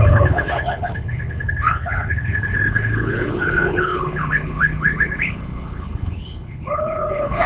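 White-rumped shama (murai batu) singing. It opens with a fast run of rapidly repeated high notes, moves into a string of quick sweeping whistles, and near the end gives lower slurred phrases, over a steady low hum.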